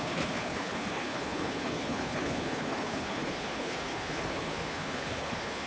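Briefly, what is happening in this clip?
Steady, even noise of outdoor air and wind on the microphone, without distinct events.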